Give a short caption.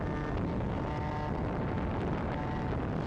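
Small 50cc two-stroke engine of a moped-class bike running at speed, heard from the moving bike with heavy wind rush on the microphone. Its pitch holds fairly steady.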